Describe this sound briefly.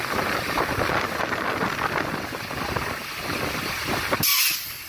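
Steady rumbling noise of idling water-tanker trucks, with wind buffeting the microphone.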